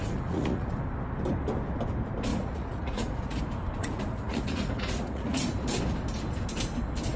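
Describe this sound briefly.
Steel tie wire being wrapped and twisted with pincers around rebar, giving irregular small metallic clicks and ticks, over a steady low rumble.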